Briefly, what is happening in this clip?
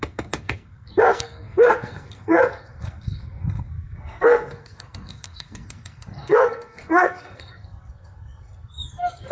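Dogs barking: about a dozen single barks with irregular gaps.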